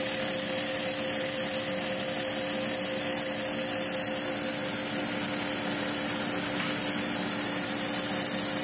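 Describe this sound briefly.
A Bridgeport-clone milling machine is cutting a slot in a silicon bronze bar with a half-inch solid carbide end mill. It makes a steady machine hum with two held tones under a loud, even hiss from the air and coolant mist blast.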